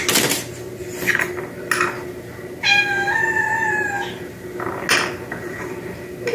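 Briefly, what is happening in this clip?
Plastic packet crinkling as dry dessert crumbs are poured and shaken out of it into a small plastic bowl.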